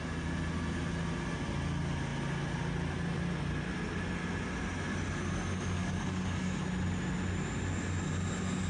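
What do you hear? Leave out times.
Diesel train running at a station, its engine note steady and low.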